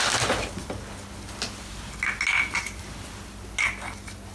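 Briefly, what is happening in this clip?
Handling noise.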